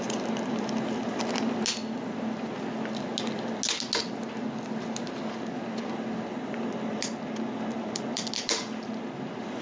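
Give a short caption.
Metal spoon clicking and scraping against a cooked snow crab shell as the meat is pried out: scattered sharp clicks and cracks, some in quick pairs, over a steady low hum.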